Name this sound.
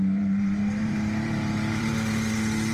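tractor engine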